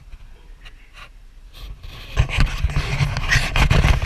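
Close, irregular rustling and puffs of noise against the camera's microphone, with low thumps. It gets much louder about two seconds in.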